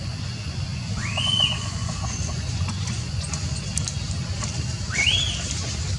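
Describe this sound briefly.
Baby macaque crying.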